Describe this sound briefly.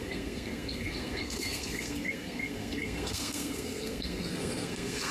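Cast net being hauled in from the water: a few light splashes.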